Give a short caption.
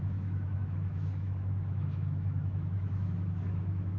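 A steady low hum that does not change, with no speech.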